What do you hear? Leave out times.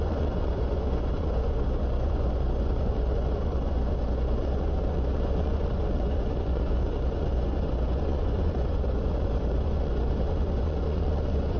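Helicopter in cruising flight heard from inside the cabin: a loud, steady turbine-and-rotor drone with a deep hum underneath.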